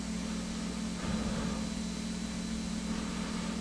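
Steady low electrical hum with an even hiss, the background noise of a computer recording setup, with a slight faint swell about a second in.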